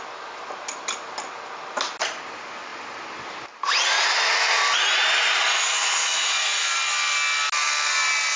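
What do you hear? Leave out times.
Handheld circular saw cutting through a wooden board.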